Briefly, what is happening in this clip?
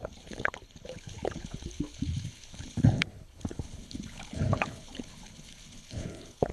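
Underwater sound picked up by the camera: water gurgling and moving, with many irregular knocks and clicks throughout.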